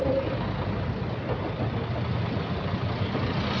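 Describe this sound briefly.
Mercedes-Benz O500RSD 2445 double-decker bus's diesel engine idling steadily.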